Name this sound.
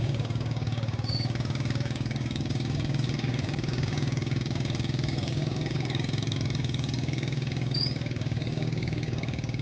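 motorcycle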